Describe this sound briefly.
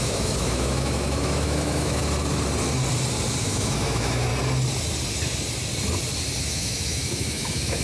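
Steam traction engine running with a steady low rumble.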